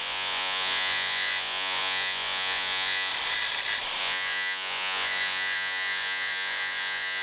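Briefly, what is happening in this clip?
Handheld angle grinders cutting and grinding leaf-spring steel, a steady, loud, high grinding noise from the disc on the metal. The tone of the grinding changes a few times.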